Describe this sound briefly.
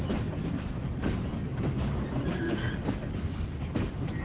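Loaded two-deck car-carrier freight wagons rolling past: a steady rumble with wheels clicking rhythmically over rail joints and brief metallic squeals from the wheels.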